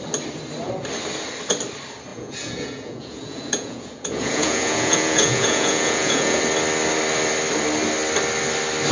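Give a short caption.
Light clicks and knocks of parts being handled.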